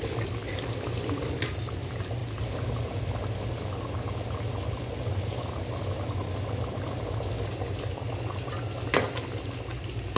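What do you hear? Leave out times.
Thick dal bubbling at the boil in a pot, with a ladle stirring it and a few sharp knocks against the pot.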